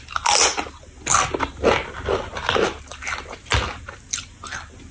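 Biting into and chewing nacho cheese Doritos tortilla chips: a loud crunch about half a second in, then a run of irregular, quieter crunches as the chip is chewed.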